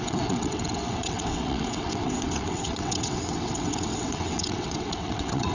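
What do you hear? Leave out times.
Steady rumble of city street traffic.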